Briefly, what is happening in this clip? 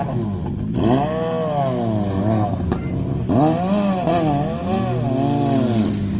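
Several rally cars' turbocharged four-cylinder engines running at low speed. A steady idle is overlaid with repeated short rev surges, each rising and falling in pitch, and slower rises and falls later as cars pull away and others arrive.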